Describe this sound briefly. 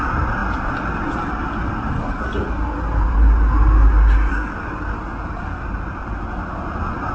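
Steady outdoor traffic noise with low rumbling gusts on the microphone.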